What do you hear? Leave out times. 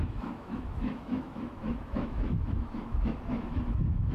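Steam locomotive working a train.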